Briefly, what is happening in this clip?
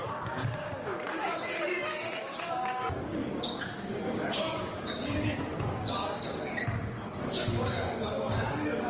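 Live high school basketball game in a large echoing gym: the ball bouncing on the hardwood, with players and spectators calling out throughout.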